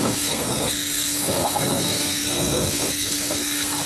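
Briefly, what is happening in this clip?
Oxy-fuel torch flame hissing steadily as it heats a coil of gold wire.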